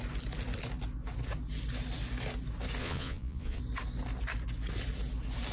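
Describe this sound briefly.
Soft wrapping and packaging rustling and crinkling as it is handled, with scattered sharper crackles.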